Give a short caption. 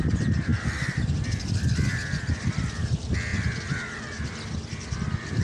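A huge flock of rosy starlings calling all at once, a dense, harsh chatter of many birds.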